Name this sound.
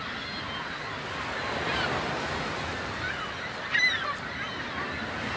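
ocean waves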